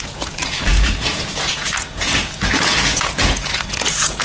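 Siberian husky chewing dried meat treats, with a few irregular crunches and clicks as it bites through them.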